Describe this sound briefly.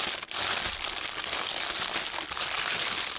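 Crinkling and crackling of the plastic wrapping around a bundle of bagged diamond-painting drills as it is handled and opened.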